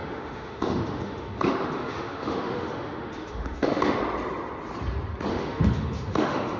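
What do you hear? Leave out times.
Tennis rally on an indoor hard court.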